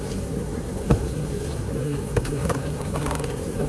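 Kitchen knife knocking on a cutting board as jalapeños are cut: one sharp knock about a second in, then a few lighter taps, over a steady low hum.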